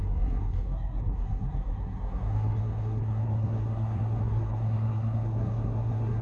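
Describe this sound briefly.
Tecnam P2002 JF's Rotax 912 four-cylinder engine and propeller running at low rpm on the ground.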